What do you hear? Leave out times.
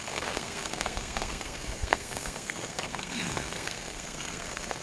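Rain falling steadily, with scattered drops ticking.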